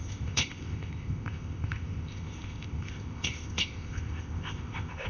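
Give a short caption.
A Chihuahua and a puppy playing, with panting and scattered sharp clicks and taps.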